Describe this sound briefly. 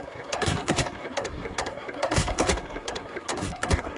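A 1 3/4 hp Economy single-cylinder hit-and-miss engine running, a rapid clatter of clicks from its valve gear and igniter.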